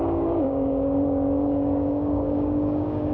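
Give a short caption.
A car moving slowly gives a steady hum made of several held tones.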